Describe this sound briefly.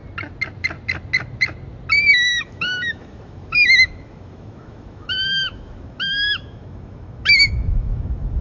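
Bald eagles calling.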